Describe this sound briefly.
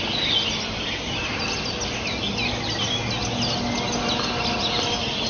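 Woodland songbirds singing.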